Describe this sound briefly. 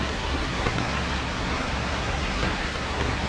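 Steady hiss and low hum of an old film soundtrack, with no other sound.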